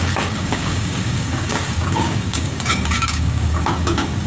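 Tomatoes and chillies sizzling in a wok while a metal spatula stirs and scrapes them, with sharp clicks of metal on the pan, most of them between about two and a half and three and a half seconds in.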